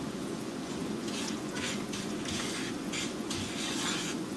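Wooden spatula stirring and scraping jaggery melting in ghee around a nonstick frying pan, in soft repeated strokes over a faint sizzle, as the jaggery is cooked down into a syrup.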